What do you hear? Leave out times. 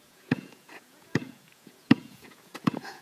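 A basketball dribbled on an asphalt court.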